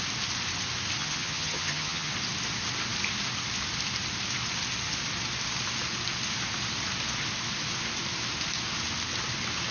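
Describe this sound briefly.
Steady rain falling: a dense, even hiss of drops.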